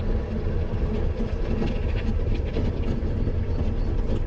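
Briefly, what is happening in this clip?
Bicycle being ridden, heard from on the bike: a steady low rumble of tyres and wind with light rattles and clicks.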